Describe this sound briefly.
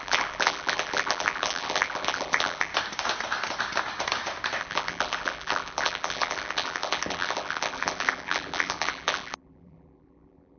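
Audience applauding.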